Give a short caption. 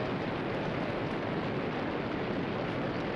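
Steady rush of wind over the microphone of a handlebar-mounted camera on a road bike moving at speed.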